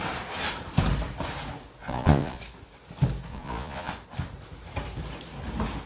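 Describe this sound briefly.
Large cardboard box being opened and rummaged through by hand: flaps and cardboard rubbing and scraping, with irregular knocks and rustles as the items inside are shifted.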